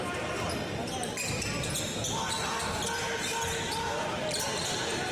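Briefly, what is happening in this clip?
Live basketball game sound in an arena: a basketball dribbling on the hardwood court, sneakers squeaking, and crowd chatter.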